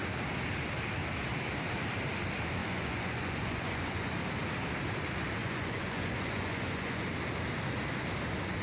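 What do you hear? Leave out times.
Loud, steady rush of a waterfall in full flow, white water pouring over stepped rock ledges into a churning, foaming plunge pool.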